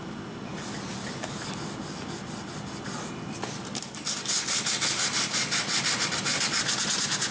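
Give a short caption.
Hand sanding of faded, oxidized plastic exterior trim with about 150-grit sandpaper, in quick back-and-forth rubbing strokes that scuff the old paint as prep for repainting.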